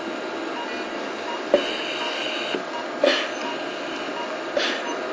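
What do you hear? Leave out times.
Steady hum of hospital equipment.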